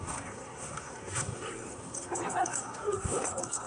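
A dog whimpering, a few short whines in the second half.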